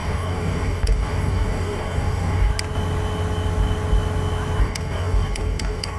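Computer mouse clicking over a steady low hum and hiss. Single clicks come about one and two and a half seconds in, then a quick run of five near the end.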